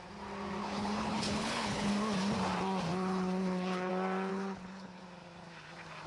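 Rally car engine running hard at high revs as the car passes and drives away, with a short dip in the note about two and a half seconds in. The sound drops around four and a half seconds in as the car goes off, then rises again near the end as it accelerates.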